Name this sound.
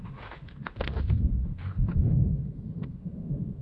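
footsteps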